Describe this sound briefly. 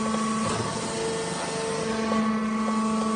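Hydraulic wood-shavings bagging baler running: its electric motor and hydraulic pump give a steady hum of several tones, which shifts in pitch and strength a few times as the machine works.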